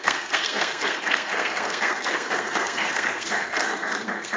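Audience applauding: many people clapping at once in a dense run, easing off slightly near the end.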